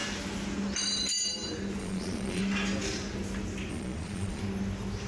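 Two sharp metallic clinks, a third of a second apart, about a second in, ringing like struck metal, over a steady low hum.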